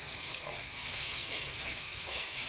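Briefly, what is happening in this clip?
Onions, spices and freshly added tomatoes sizzling steadily in hot oil in a large wok as they are stirred.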